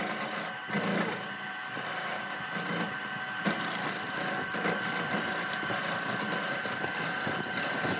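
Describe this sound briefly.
Lathe gouge cutting into a large wooden blank spinning on a wood lathe: a steady rasping hiss of wood being cut, with a steady whine underneath.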